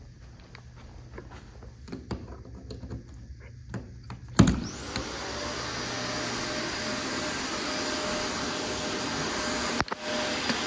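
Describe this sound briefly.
Small knocks and handling clicks.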